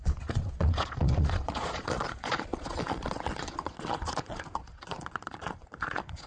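A saddled horse stepping down out of a stock trailer, its hooves thudding heavily on the trailer floor about a second in, then walking off across packed snow with irregular crunching hoof steps.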